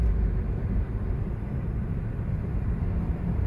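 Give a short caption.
A car driving along a road, heard from inside the cabin: a steady low rumble of engine and tyre noise that swells and eases a little, with a few faint clicks.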